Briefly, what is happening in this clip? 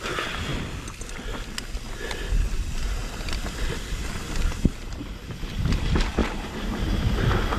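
Trek Remedy 8 full-suspension mountain bike descending a wet trail at speed: tyre noise on the dirt with frequent rattles and knocks of chain and frame over the bumps, and wind buffeting the chest-mounted camera's microphone.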